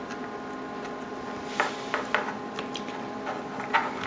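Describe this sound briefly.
Sharp little clicks and taps of small hard parts being handled, the metal back cover and plastic parts of an iPod Video being fitted together.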